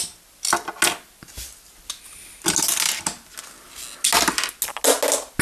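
Hard plastic LEGO parts clicking and clacking as a LEGO Ninjago dragon model and its loose flame pieces are handled. There are several separate clacks, a denser rattle about two and a half seconds in, and the sharpest clacks near the end.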